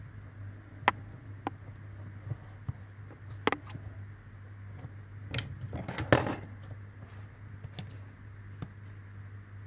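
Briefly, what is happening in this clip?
Light clicks and taps of thin craft wire being bent and worked into holes in a small wooden piece, with small metal hand tools (pliers, scissors) handled on a cutting mat.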